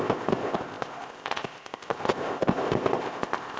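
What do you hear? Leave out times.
Consumer fireworks: a cake on the ground firing shot after shot, with bursts popping and crackling overhead in dense runs and short lulls. A few short whistles come through now and then.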